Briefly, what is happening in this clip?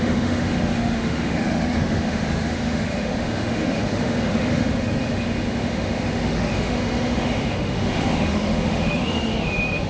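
Reversing alarms of coaches beeping over low engine rumble.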